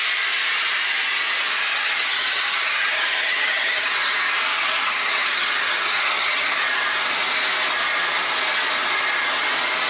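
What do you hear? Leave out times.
Compressed air hissing out of a train's air-brake hose during uncoupling.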